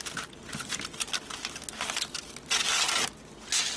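Aluminium foil crinkling and crackling in irregular bursts as it is peeled off and crumpled from a grilled steak's rib bone, loudest a little before the end.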